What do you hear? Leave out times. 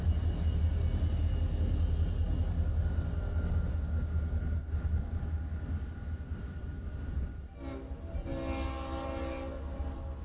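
CSX diesel-electric locomotives passing close by with a heavy, steady engine rumble and rail noise.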